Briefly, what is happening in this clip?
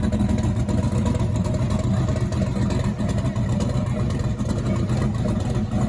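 Loud drag car engine running throughout.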